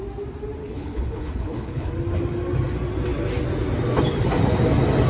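Red Meitetsu electric commuter train pulling away, its traction motor whine rising steadily in pitch as it accelerates and growing louder. From about three and a half seconds in, wheels clicking over rail joints come in as the cars pass close by.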